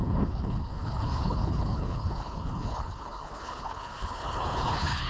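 Wind buffeting the camera's microphone while riding downhill, mixed with the hiss of a snowboard sliding over groomed snow; the hiss grows louder about five seconds in.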